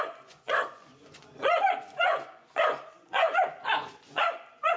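Newfoundland puppies barking back and forth in short, pitched barks, about two a second without a break, as they play together.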